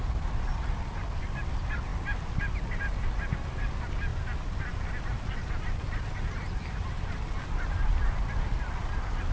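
A dense chorus of short animal calls, many a second, over a low rumble, fading near the end.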